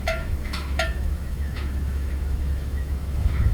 Lupane, Zimbabwe - On the way to the village borehole…
I’m joining Thembi and her sister fetching water from the local borehole. We walk for about 20 minutes through the bush before reaching the borehole….
The recordings are archived at: